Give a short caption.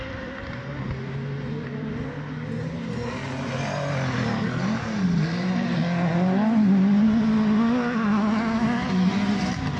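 Several 4-litre-class autocross cars racing on a dirt track, their engines revving up and down through the gears and overlapping.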